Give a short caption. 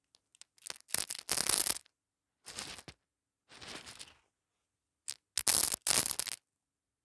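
Small dry crunchy pieces crushed by hand on carpet.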